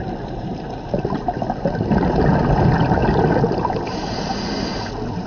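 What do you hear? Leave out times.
Underwater ambience picked up by a camera in its waterproof housing.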